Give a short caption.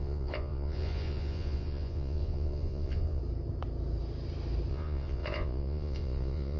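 Low steady hum inside a stationary car's cabin, with a few light clicks.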